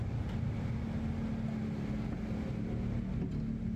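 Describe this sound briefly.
Steady low rumble of a running engine or similar machine.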